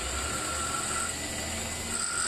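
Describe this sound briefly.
Small metal lathe running, its four-jaw chuck spinning while the tool turns down an orange G-10 ferrule on a carbon fibre cue shaft.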